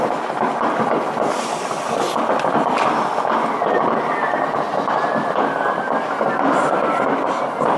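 New Year's Eve fireworks: firecrackers and rockets going off in a dense, unbroken run of overlapping bangs and cracks.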